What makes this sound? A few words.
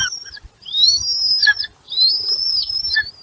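buzzard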